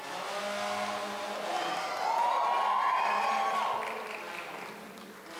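Brass band horns playing faint held notes. About one and a half seconds in, one note swells and slides up and back down, the loudest part, then fades.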